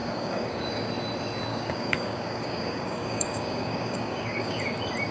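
Steady evening insect chorus of crickets, a continuous high chirring. Two faint clicks about two and three and a half seconds in, and a few short chirps near the end.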